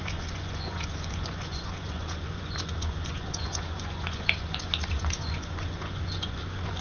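Two cats eating wet cat food: irregular small wet smacking and chewing clicks, one sharper click near the middle, over a steady low hum.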